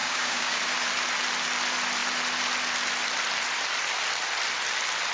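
A large open-air audience applauding, a dense steady clatter of many hands. A faint low steady tone beneath it stops about three and a half seconds in.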